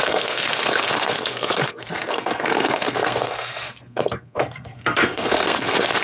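Plastic poly bubble mailer crinkling and rustling as hands pull and tear it open. It goes quieter for about a second around four seconds in, with a few sharp crackles, then the crinkling starts again.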